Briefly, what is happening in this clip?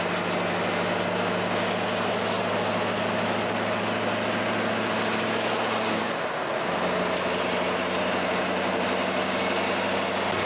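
Scania R560's V8 diesel engine running steadily under way, heard from inside the truck's cab with road noise.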